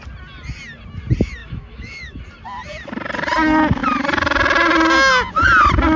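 Magellanic penguins calling at their burrow: a few faint, short, high calls first, then from about halfway loud, drawn-out harsh calls, with a short break near the end. Downy juveniles are pressing their bills at an adult's open bill, begging for food.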